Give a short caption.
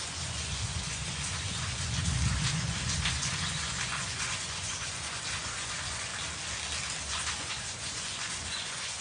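Steady rain falling on a yard, trees and wet ground, an even hiss.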